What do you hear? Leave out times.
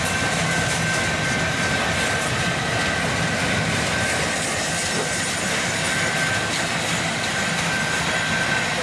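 Freight cars of a long manifest train rolling past at close range, steel wheels clattering on the rails, with a thin high wheel squeal coming and going.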